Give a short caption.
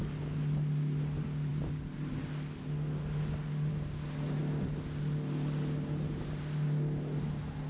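A small open fishing boat's engine running steadily under way, with water rushing along the hull.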